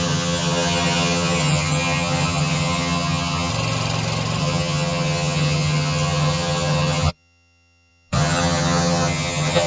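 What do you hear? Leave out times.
Toro Dingo compact tracked loader's engine running steadily while its bucket lifts a sewer cleanout's concrete-collared metal ring out of the ground.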